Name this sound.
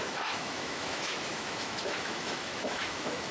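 clicks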